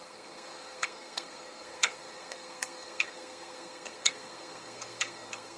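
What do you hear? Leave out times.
Ratchet wrench clicking as it is worked in short strokes.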